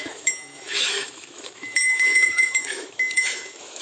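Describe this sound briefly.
Livestock neck bells jingling on and off in short repeated rings as the animals move.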